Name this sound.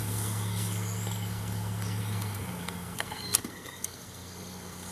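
honeybees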